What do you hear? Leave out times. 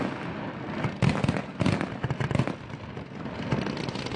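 Fireworks display: large aerial shells, 3 to 8 inches, launching and bursting in quick succession. Many sharp, loud bangs follow one another.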